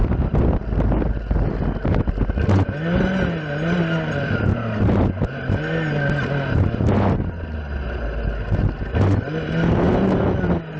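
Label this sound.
clearing saw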